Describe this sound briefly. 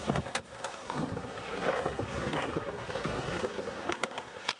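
Skateboard wheels rolling over concrete in a steady rough rumble, broken by several sharp clacks of boards striking the ground.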